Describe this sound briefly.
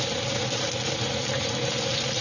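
Sliced onions sizzling as they fry in a large black pan on a wood stove, stirred by hand.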